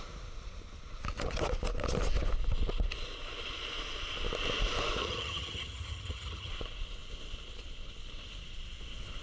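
Wind rushing over the microphone and snow scraping beneath the rider on a fast descent of a groomed run. From about one to three seconds in there is a loud stretch of buffeting and sharp knocks, and a steadier hiss follows.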